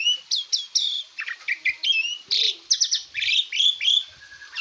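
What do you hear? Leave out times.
Asian pied starling singing: a long, fast run of varied whistles and chirps in quick succession, broken by a few short pauses.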